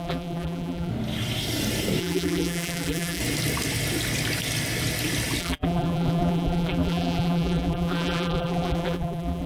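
Bathroom sink faucet turned on and water running into the basin with a steady hiss for about four seconds, cut off suddenly about five and a half seconds in.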